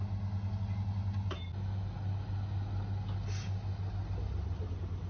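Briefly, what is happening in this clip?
Heavy diesel dump truck engine running while the truck tips its load of dirt.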